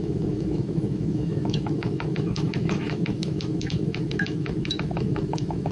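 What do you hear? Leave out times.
Cooking oil glugging out of a bottle as it is poured into a kazan.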